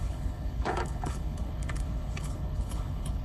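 Light clicks and rattles of servo wires and a metal ruler being handled on a board, the loudest about half a second in and a few smaller ones after, over a steady low rumble.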